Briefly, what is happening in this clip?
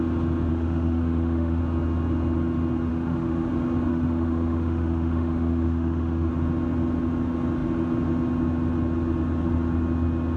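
Steady cabin drone of a Boeing 737-700's CFM56-7B turbofan engines in flight, heard from a seat over the wing, with a deep hum and a few steady humming tones that hold unchanged throughout.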